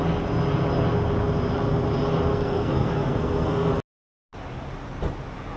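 Steady engine drone with a constant hum, cut off suddenly about four seconds in. After a short silence a quieter outdoor background follows, with a single sharp click.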